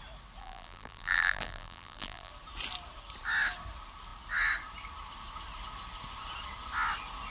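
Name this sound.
bird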